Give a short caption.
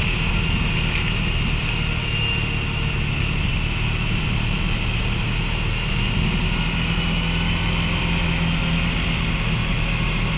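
ATV engine running steadily while riding along a paved road.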